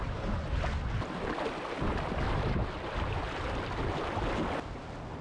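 Wind buffeting the microphone and water rushing and slapping along the hull of an inflatable dinghy under way, a steady rumbling noise that drops a little near the end.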